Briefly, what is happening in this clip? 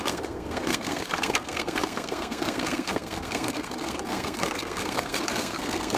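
Downhill mountain bike running fast over a rough dirt and rock trail: continuous rattling and clatter of the bike with tyre noise and many small knocks, picked up close by a camera mounted on the bike.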